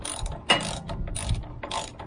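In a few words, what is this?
ratchet wrench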